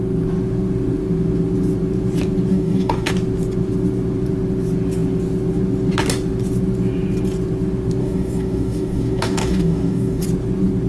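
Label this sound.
trading cards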